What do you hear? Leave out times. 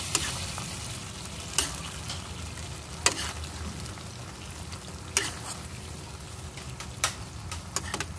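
Fried tilapia simmering in escabeche sauce in a pan, the sauce bubbling and sizzling steadily.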